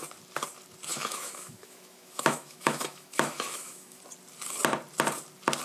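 Wooden spatula stirring and scraping a stiff flour-and-grated-apple mixture around a stainless steel mixing bowl, in quick irregular strokes.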